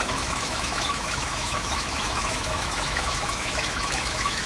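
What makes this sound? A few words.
waterfall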